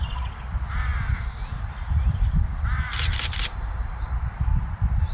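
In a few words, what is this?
crow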